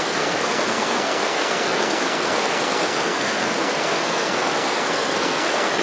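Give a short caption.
Steady rushing of running water from a mountain stream, jumping abruptly louder and softer a few times as the shots change.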